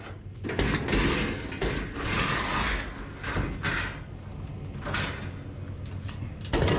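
Scrap metal appliance parts being shifted and dragged: metal scraping and clanking, loudest between about a half and four seconds in.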